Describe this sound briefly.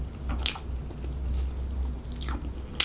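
Close-miked chewing and biting of flaky pastry.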